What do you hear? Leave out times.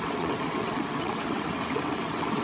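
Steady rushing of a small river cascade spilling over rocks.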